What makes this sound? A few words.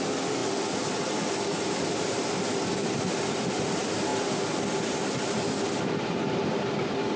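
spray gun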